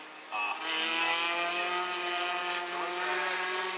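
Autocross race car engine running at a fairly steady pitch as the car drives on the dirt track, cutting in sharply about half a second in.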